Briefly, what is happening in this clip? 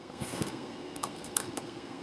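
Typing on a computer keyboard: quick, irregular key clicks as an email address is typed out.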